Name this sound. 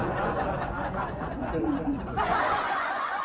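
crowd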